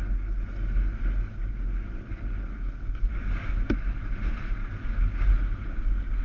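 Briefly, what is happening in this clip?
Wind buffeting a helmet-mounted action camera's microphone, with the rumble of a mountain bike rolling down a grassy slope.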